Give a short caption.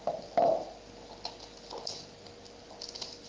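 Plastic shrink wrap on a sealed trading card box being picked at and torn open by hand, scattered crinkles and clicks.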